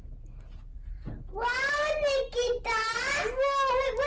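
A child's high voice singing or calling out in long, wavering notes with short breaks, starting about one and a half seconds in after a quieter opening.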